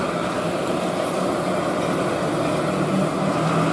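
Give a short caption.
Diesel engine of a rock-laden Hino 500 dump truck pulling hard up a steep climb.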